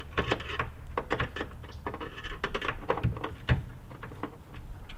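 Hand screwdriver and metal cabinet hinges on a flat-pack wardrobe door being fitted and adjusted: a quick, irregular run of light clicks and ticks.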